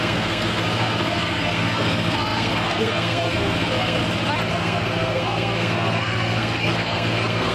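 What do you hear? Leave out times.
Engine of a covered river passenger ferry running steadily under way, a constant low hum.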